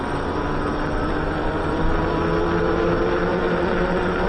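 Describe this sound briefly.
Electric bike riding along pavement.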